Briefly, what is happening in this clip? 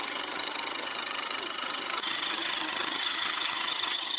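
Vertical milling machine cutting a steel plate: a steady, loud metal-cutting noise with a high whine over it, broken off and resumed several times.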